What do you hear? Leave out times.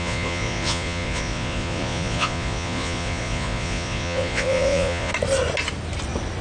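Sounds of eating rice by hand from a metal plate: a few sharp smacks and clicks.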